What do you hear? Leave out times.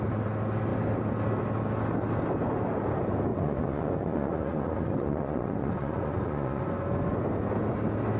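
Steady drone of a vehicle on the move: an engine running at an even speed under a constant rush of wind and travel noise, with a faint wavering whine.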